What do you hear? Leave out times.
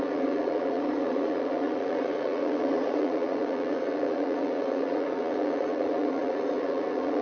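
Scale RC hydraulic excavators running together: a loud, steady machine drone from their engine-sound units and hydraulic pumps, with one constant humming tone, as the largest model, a Liebherr 970, raises its boom and bucket.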